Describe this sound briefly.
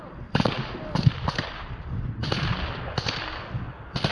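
Small-arms gunfire: scattered single shots and short automatic bursts at irregular intervals.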